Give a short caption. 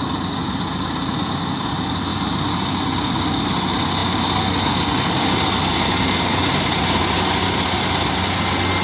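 Kubota combine harvester running as it cuts and threshes rice.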